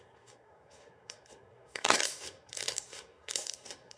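Pink slime being folded and pressed down by hand, giving runs of sharp crackling pops as the trapped air pockets burst: the slime "crack" test. The crackling starts about halfway through, loudest in the first burst, then comes in several more bunches.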